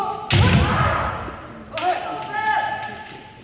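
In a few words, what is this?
kendo fighters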